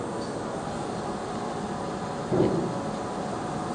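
Steady machinery hum in a workshop, with a few faint steady tones running through it.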